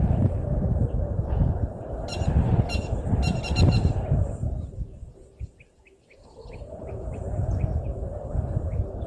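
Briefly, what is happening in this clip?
Wild birds calling throughout in short, repeated squawking and chirping notes.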